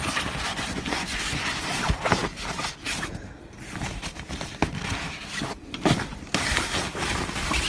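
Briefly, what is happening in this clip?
Pop-up gazebo canopy fabric rustling and crinkling as the frame and legs are handled, with a few light knocks from the frame.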